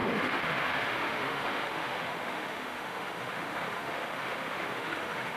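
Light aircraft piston engine of a Piper PA-28 Cherokee catching with a loud burst, then running steadily with its propeller turning and slowly quietening as it settles.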